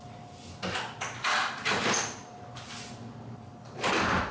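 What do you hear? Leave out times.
Household handling sounds.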